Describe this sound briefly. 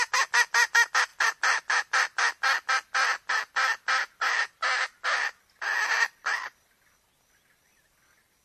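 Red junglefowl hen giving its call.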